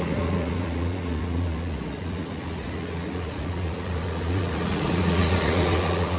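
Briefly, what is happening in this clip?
GWR Intercity Express Train (Class 800-series bi-mode) moving past along the platform, with a steady low engine hum and the rumble of its wheels on the rails. The sound dies down as the last coaches go by.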